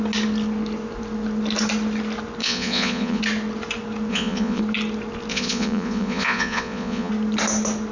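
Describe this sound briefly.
Close-up eating sounds: chewing and mouth noises, with sharp clicks and cracks of crab shell being broken apart by hand. A steady low hum runs underneath.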